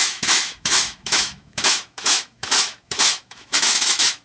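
Snare drum strainer's tension adjuster being turned by hand to tighten the snare wires: a run of short scraping rubs, about two a second, ending in a quicker rough stretch.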